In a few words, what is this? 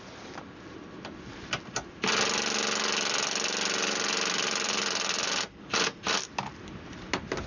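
power tool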